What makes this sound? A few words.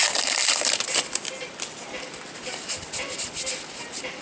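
card wrapper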